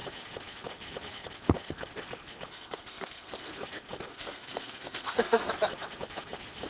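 A pen tapping and scraping on a touch screen or interactive board while handwriting, a run of light irregular clicks, with one louder knock about one and a half seconds in and a short burst of sound near five and a half seconds in.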